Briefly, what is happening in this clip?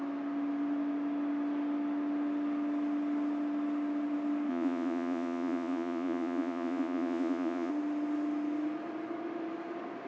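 Diesel railcar accelerating away from the station, heard from inside the cabin.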